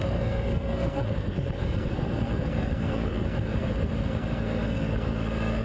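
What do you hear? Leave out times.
Ural sidecar motorcycle's air-cooled flat-twin engine pulling along the road.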